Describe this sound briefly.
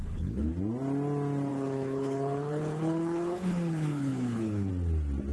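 Maruti Gypsy 4x4's engine revving hard under load on a muddy climb.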